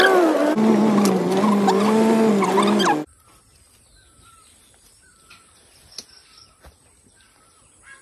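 A vehicle engine running, its pitch wavering and stepping down about half a second in, cut off abruptly about two and a half seconds in; what follows is quiet with a few faint chirps.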